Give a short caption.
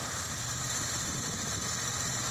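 Heavy trucks' diesel engines running on the road.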